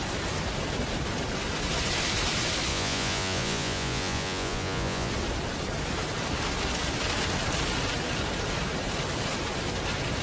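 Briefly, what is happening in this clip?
Steady rain falling with a dense, even hiss.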